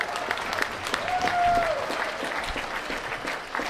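A street crowd applauding, a dense patter of many hands clapping, with a voice from the crowd calling out in one long held call partway through.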